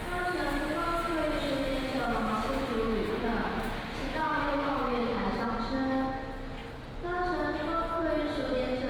臺中轉運站, East Dist., Taichung City - In the terminal lobby
In the terminal lobby, Station information broadcast